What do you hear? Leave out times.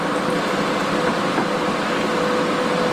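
Metal lathe running with a steady hum while a tool is fed in from the tailstock handwheel, with a few sharp metallic clinks.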